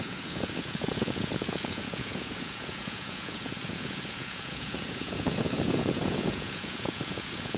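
De Havilland Tiger Moth's four-cylinder Gipsy Major engine running in flight, mixed with wind rushing past the open cockpit. The sound swells louder for about a second a little past halfway.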